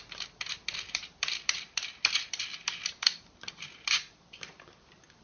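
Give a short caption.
Hard plastic clicks and knocks from handling and fitting together the parts of a plastic elevated dog bowl stand: legs pushed into their sockets and bolts and knobs set into the arms.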